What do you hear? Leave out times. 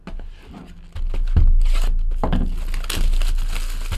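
Cellophane shrink-wrap torn and crumpled off sealed trading-card boxes, with the cardboard boxes opened and the foil-wrapped packs crinkling as they are pulled out and stacked.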